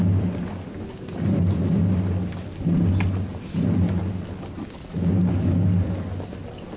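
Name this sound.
drum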